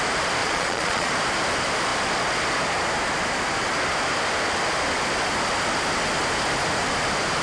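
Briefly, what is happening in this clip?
Steady rush of airflow and propeller noise from a Drone America Savant fixed-wing drone in flight, picked up by its onboard camera, holding even through a banking turn, with a faint steady high whine on top.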